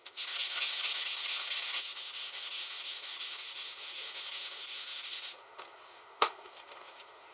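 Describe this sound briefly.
120-grit sandpaper rubbed by hand over the flat of a steel deba knife blade, taking off rust.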